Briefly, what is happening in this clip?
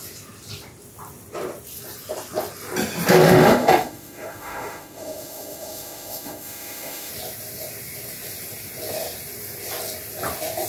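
Hands handling an artificial Christmas tree's branches and light-string plug, with scattered clicks and knocks.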